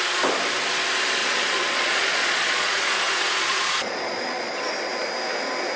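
Sleeper-incising machine running as a wooden railway sleeper is fed through it: a loud, steady rushing noise with a short knock about half a second in, dropping to a quieter steady running noise about four seconds in.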